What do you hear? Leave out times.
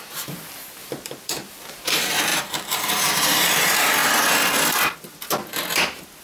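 Wood veneer being cut and handled on a cutting mat: a knife drawn through the veneer along a steel rule, sheets slid and set down, and glue scraped across a plywood board with a notched spreader.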